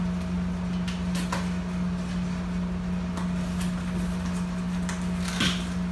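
Knife cutting open a small cardboard box: faint scraping and ticks of the blade on tape and cardboard, then one sharp crackle of the flap tearing free about five and a half seconds in.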